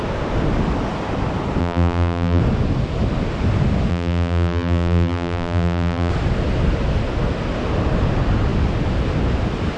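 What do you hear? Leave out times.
Fast mountain river rushing through rapids and around boulders: a steady, loud whoosh of white water.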